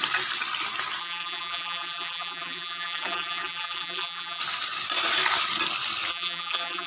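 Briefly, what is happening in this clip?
Stuffed brinjals frying in masala in a steel kadhai, sizzling steadily as the water has cooked off and the oil separates.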